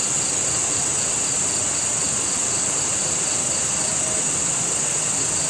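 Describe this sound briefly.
Night insect chorus: crickets trilling steadily in a high band.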